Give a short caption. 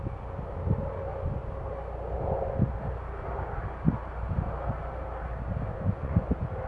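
A DB Class 442 Talent 2 electric multiple unit approaching from a distance.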